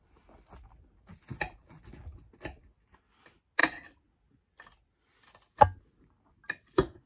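Knife and fork clicking and scraping on a plate while cutting battered fish, with a few sharp clinks, the loudest about three and a half and five and a half seconds in, and soft chewing in between.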